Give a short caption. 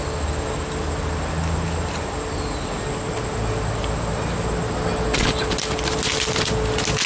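A steady insect drone.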